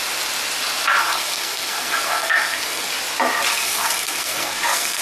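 Sliced onions with ginger paste and chilli powder sizzling in mustard oil in a nonstick frying pan, with a steady hiss. A wooden spatula stirs them, scraping and knocking against the pan several times.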